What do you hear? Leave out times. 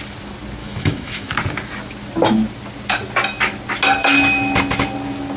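Handling noise: scattered clicks and knocks as a smartphone is touched, picked up and turned over on a wooden desk.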